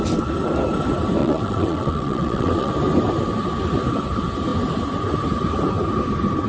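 Aeolian harp strings singing one steady high tone in the wind, over heavy wind rumble on the microphone.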